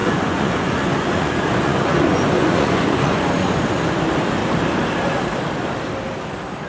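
Busy city street traffic: buses and cars running past in a steady rumble, a little louder a couple of seconds in and easing off near the end.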